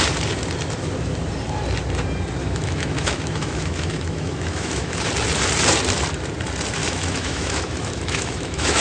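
Plastic courier mailer bag crinkling as it is handled and turned over, with a few louder rustles about five and a half and eight and a half seconds in.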